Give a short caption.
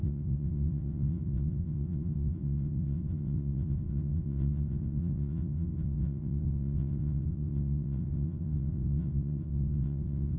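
Steady low rumble of airliner cabin noise inside a Boeing 777-300ER in flight, from its GE90 engines and the air rushing past the fuselage, with a faint steady hum on top.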